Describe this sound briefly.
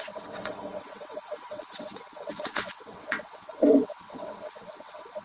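Serrated kitchen knife and hands working lemon slices on a wooden cutting board: a few sharp knocks and taps on the board.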